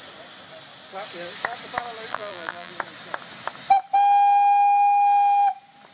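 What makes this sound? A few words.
steam locomotive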